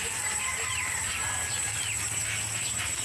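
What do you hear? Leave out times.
Birds calling with short chirps, several times.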